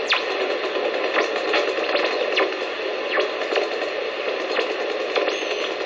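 Hallicrafters S-38E shortwave receiver on band 3 giving a steady hiss of static while it is slowly tuned, broken by frequent short crackles and brief sweeping whistles as the dial passes across signals.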